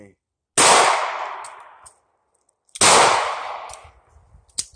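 Two pistol shots about two seconds apart, each with a long echoing tail.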